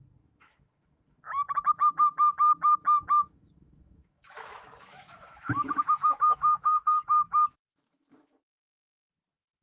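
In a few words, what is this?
zebra dove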